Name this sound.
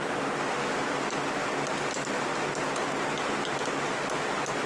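screwdriver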